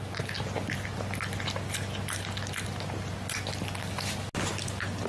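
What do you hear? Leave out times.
French bulldog gnawing a hard dental chew, with irregular crunching and clicking bites all the way through. A steady low hum runs underneath.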